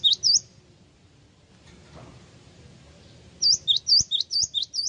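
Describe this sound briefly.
Cinereous tit (gelatik wingko) singing in five short bursts of rapid, repeated high notes.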